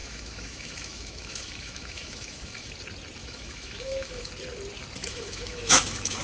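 Water running faintly from a garden hose onto soil, a soft steady pour. Two sharp clicks come near the end.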